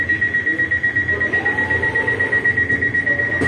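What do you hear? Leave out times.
Class 385 train's door-closing warning beeper.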